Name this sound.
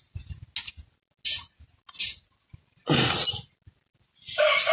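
rooster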